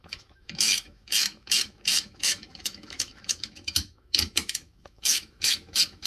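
Ratcheting wrench clicking as it turns the bolts holding a ceiling fan's mounting bracket, the bolts being loosened. Short ratchet clicks come about three a second, with a brief pause about four seconds in.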